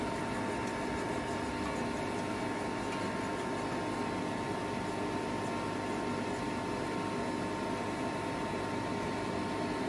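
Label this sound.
machinery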